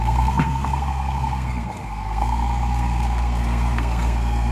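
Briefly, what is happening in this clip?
LiuGong 414 motor grader's diesel engine running steadily as it works.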